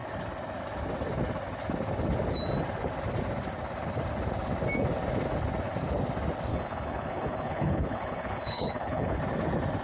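Tractor engine running steadily while pulling a rear-mounted inter-row weeder along crop rows, with irregular low knocks from the implement working the soil. Two short high-pitched tones sound, about two and a half seconds in and again about six seconds later.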